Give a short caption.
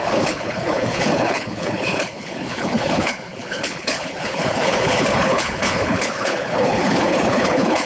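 Container freight train's loaded flat wagons rolling past, wheels clicking over the rail joints over a steady rumble.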